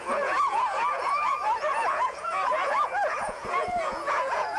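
A pack of sled dogs yipping and whining in a dense, overlapping chorus of short rising-and-falling cries, with a few longer drawn-out whines near the end. It is the excited din of a sled team being hitched up for a run.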